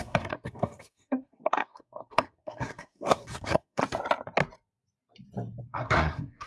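A metal spoon knocking and scraping against small cups and plates in irregular short bursts, as water is spooned into instant coffee powder to mix the paint.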